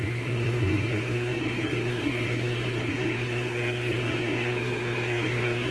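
Steady electrical hum with several held tones and a faint hiss.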